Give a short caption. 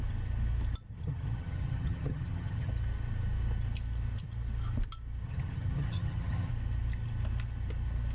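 Vegetable soup being eaten close to the microphone: spoon scraping and clinking in a ceramic mug, with wet slurping and chewing, over a steady low hum.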